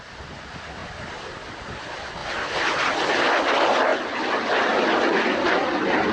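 Kawasaki T-4 jet trainer's twin turbofan engines at takeoff power as it lifts off in a touch-and-go and climbs past, the roar building about two and a half seconds in, loudest through the middle and easing near the end.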